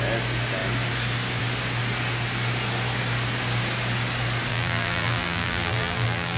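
Steady rushing machine noise with a constant low hum, even throughout with no rhythm or breaks.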